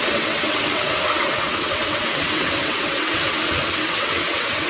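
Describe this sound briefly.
Steady, loud hiss and crackle of arc welding on steel.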